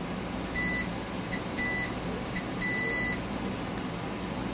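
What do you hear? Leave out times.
Multimeter continuity beeper sounding in about ten short, irregular beeps of uneven length as the probe tip is touched to one capacitor after another. Each beep signals continuity to ground: the line still reads as shorted.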